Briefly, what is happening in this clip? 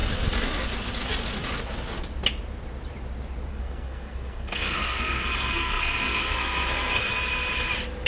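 Telemax tracked bomb-disposal robot at work.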